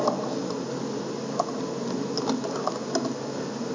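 Laptop keyboard being typed on: a handful of sharp keystrokes and clicks at an uneven pace, over a low room murmur.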